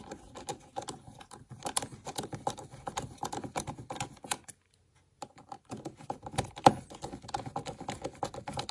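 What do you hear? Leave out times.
Small screws being driven into a plastic gear differential case with a precision screwdriver: fast, irregular faint clicking and ticking.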